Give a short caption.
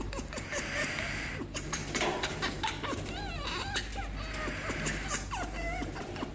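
African grey parrot vocalising excitedly.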